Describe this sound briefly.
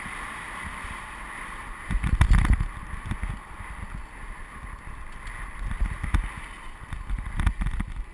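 Mountain bike descending a dry dirt trail: steady rushing and rumbling from the tyres and the ride, with the bike rattling and clattering over bumps.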